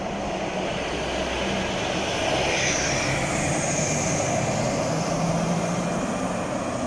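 Bus driving along the road, its engine and tyres making a steady rumble that grows louder as it comes closer, with a faint drifting whine, then cutting off suddenly.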